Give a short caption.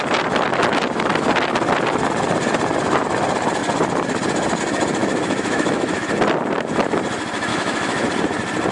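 Wind buffeting a mobile phone's microphone from a moving vehicle: a loud, steady, gusty rush with the vehicle's road noise underneath.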